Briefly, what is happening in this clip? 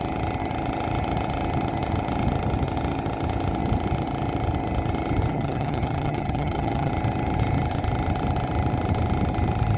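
Motorcycle engine running steadily at cruising speed, with road and wind noise.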